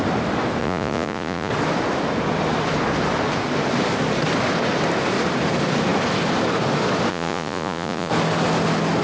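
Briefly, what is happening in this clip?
Boat engines running low and steady over the rush of surf and wind at a rough inlet.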